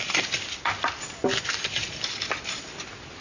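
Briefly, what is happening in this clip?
A wooden stick tamping loose soil around the base of a bamboo post, packing the earth to set the post.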